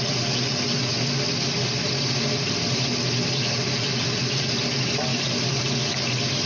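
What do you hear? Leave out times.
Steady hiss of meat simmering in a steel pot on a gas stove.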